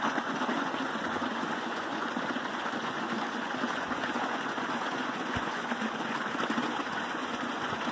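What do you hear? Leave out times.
Small mountain creek pouring over a short drop into a shallow pool.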